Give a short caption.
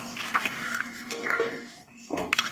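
Cut raw potatoes being swished and washed by hand in an aluminium bowl of water: soft splashing and dripping.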